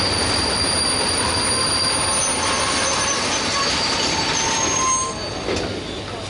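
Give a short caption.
A long freight train of tank wagons behind an electric locomotive rolling past, building steadily louder with a low rumble of wheels on rail.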